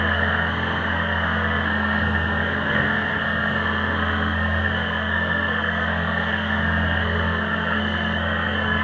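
Bobcat T595 compact track loader's Kubota 3.3 L diesel engine running at a steady speed, a constant low hum with no revving.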